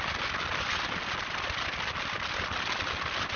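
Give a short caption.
Steady wind rush and buffeting on the microphone of a motorcycle cruising at highway speed: a loud, even hiss with a dense crackle running through it.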